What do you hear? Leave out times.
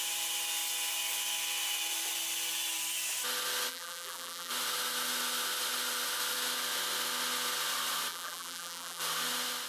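Belt grinder running steadily as the edge of a leather sheath is sanded against the belt.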